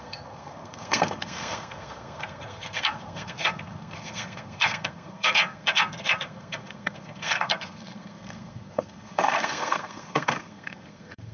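Scattered light metal clicks and clinks, about a dozen, as a loosened oxygen sensor is spun by hand out of its threaded bung in the exhaust pipe. A short scraping rustle comes near the end as the sensor and its wire are pulled free.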